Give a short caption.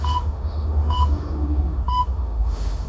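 Workout interval timer beeping.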